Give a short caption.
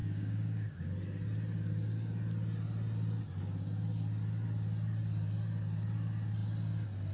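Truck engine running under load as it climbs a muddy dirt track: a steady low drone whose pitch drops and rises again several times as the engine strains and eases.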